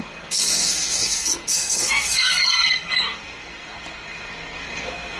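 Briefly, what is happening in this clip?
A rooster crowing.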